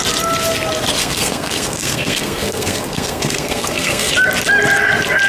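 A rooster crowing, one held call lasting about a second and a half near the end, the loudest sound here, with a fainter call about half a second in. Light clicks and scrapes from a utensil stirring sauce in a metal bowl run underneath.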